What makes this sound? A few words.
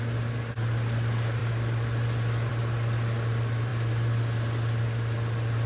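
boat engine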